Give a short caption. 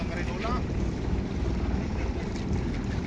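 Steady low rumble of wind on the microphone and sea water around an outrigger fishing boat, with scattered shouts from the fishermen working the net.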